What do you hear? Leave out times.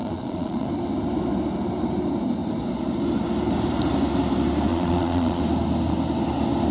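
Mitsubishi Fuso dump truck's diesel engine running as the truck crawls through mud.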